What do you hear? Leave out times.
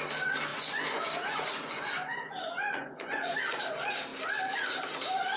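A plane shaving a wooden batten, pushed back and forth along the wood in quick repeated strokes.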